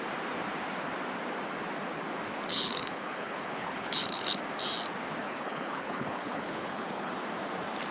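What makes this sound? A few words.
spillway water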